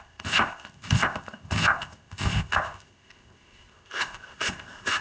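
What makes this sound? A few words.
kitchen knife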